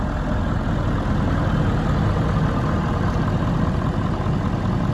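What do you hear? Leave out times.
Ford F-350 Super Duty truck engine idling steadily.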